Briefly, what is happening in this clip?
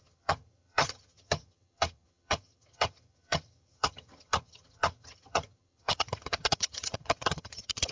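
Axe chopping into a standing log, hewing one side flat.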